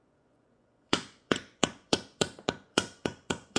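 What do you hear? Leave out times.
A soft-faced mallet taps the friction-fit center cap onto a golf cart motor's electromagnetic brake housing.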